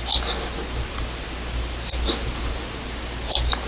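Three sharp computer mouse clicks, a second or two apart, over quiet room tone.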